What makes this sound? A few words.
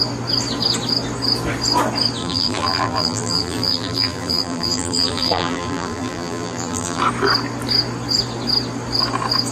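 cricket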